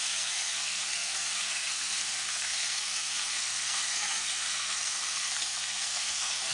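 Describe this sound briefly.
Seasoned chicken breasts sizzling steadily in a hot cast-iron grill pan as more pieces are laid in.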